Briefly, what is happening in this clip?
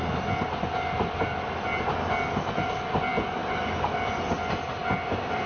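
A warning bell.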